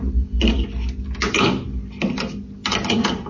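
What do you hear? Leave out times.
Scattered clicks and knocks of plug pins and a valve being handled on a valve tester's plug-board, over a steady low hum.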